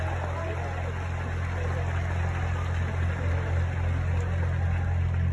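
A steady low mechanical hum, like an engine idling, under an even background hiss, with no speech.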